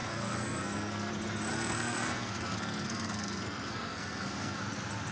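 Auto-rickshaw's small engine running steadily, heard from inside the open cabin, its revs rising and falling a little about one and a half seconds in.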